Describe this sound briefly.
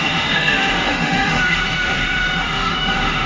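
Diesel railcar train moving slowly in reverse, its wheels squealing in a steady, unchanging high-pitched chord over the low running of the engines.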